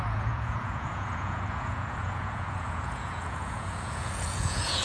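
Steady outdoor background rumble and hiss, with a few faint short chirps near the start and a brief brighter hiss about four and a half seconds in.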